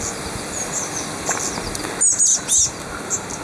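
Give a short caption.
Small songbird calling: scattered thin, high chirps.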